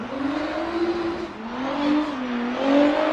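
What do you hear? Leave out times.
A Nissan 200SX S13 drift car with a swapped-in VR38DETT 3.8-litre twin-turbo V6 revs up and down again and again through a drift, with tyres squealing.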